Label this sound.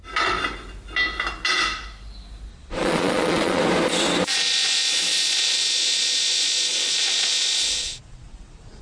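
band saw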